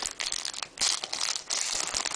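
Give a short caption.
Foil wrapper of a hockey trading-card pack crinkling and crackling irregularly as it is handled and opened.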